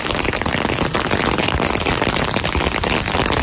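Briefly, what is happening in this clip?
Steady rain falling close to the microphone, a dense spread of drop hits on the wet pavement and gravel.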